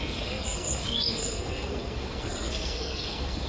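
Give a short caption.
Summer forest ambience: several birds singing in short phrases over a steady low background rumble.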